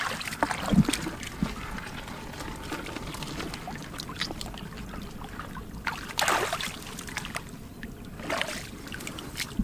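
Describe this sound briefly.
Shallow floodwater trickling and splashing.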